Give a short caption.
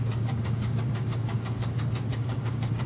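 Y1 railcar's Volvo diesel engines pulling away and gathering speed, the low engine note rising and changing pitch in steps.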